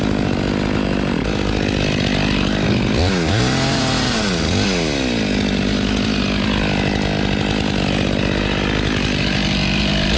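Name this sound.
chainsaw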